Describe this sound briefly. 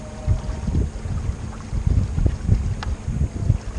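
Wind gusting on the microphone in uneven low rumbles.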